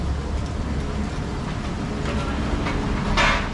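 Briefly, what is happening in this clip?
A steady low hum under the noise of a busy eel grill.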